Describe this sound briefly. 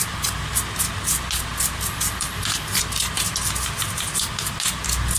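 A small stiff brush scrubbing the plastic half-shell of a cordless drill's housing, making rapid scratchy strokes with the odd click of the shell being handled.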